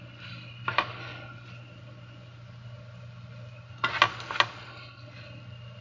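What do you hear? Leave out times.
Beef and onions cooking in a nonstick frying pan over a steady low hum, with a few sharp clicks and knocks.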